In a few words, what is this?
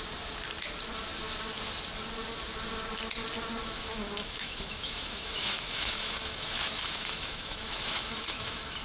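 fly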